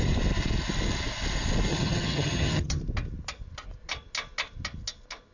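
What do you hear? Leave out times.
Wind rushing over the microphone.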